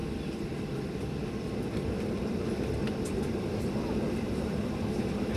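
Cabin noise of a Boeing 737-800 taxiing after landing, heard from inside the rear cabin: its CFM56-7B turbofans run at low thrust as a steady low rumble, which grows a little louder about two seconds in.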